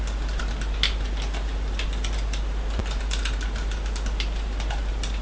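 Computer keyboard typing: a run of irregular key clicks over a low steady hum.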